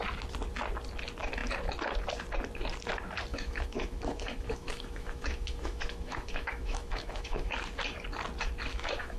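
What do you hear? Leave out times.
Close-miked eating: chewing and biting kielbasa sausage and noodles, with many small wet mouth clicks.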